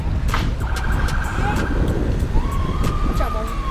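Police siren wailing: a single tone that rises briefly about two and a half seconds in, then slowly falls in pitch, over a constant rumble of wind on a moving bike-mounted microphone.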